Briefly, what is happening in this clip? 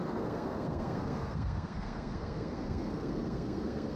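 Low surf breaking and washing in steadily, with uneven wind rumble on the microphone.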